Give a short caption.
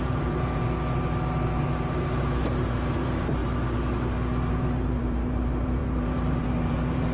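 Claas Lexion 670 combine harvester running steadily: a constant engine and machinery hum.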